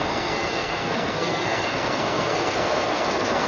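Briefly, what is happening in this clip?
Intermodal freight cars, double-stack container well cars and trailer-carrying spine cars, rolling past at close range: a loud, steady rush of steel wheels on rail, with a faint high wheel squeal running through much of it.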